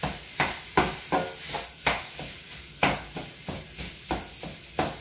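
A nylon Pampered Chef Mix 'N Chop tool stirring and breaking up ground Italian sausage and onion in a wok pan, with uneven scraping knocks against the pan about two or three times a second. The browning meat sizzles steadily underneath.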